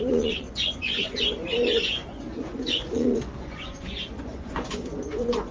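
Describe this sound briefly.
Domestic pigeons cooing over and over, with small cage birds chirping high above them for long stretches and occasional wing flaps.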